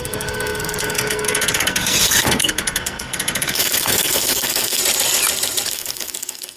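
Clockwork drawing automaton's mechanism ticking and whirring: a dense run of rapid clicks that swells, with one sharp louder click about two seconds in, then fades away near the end.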